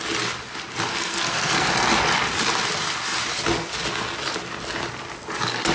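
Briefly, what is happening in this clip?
Wet sponge loaded with cleaner being squeezed and rubbed by rubber-gloved hands in a sink of soapy suds.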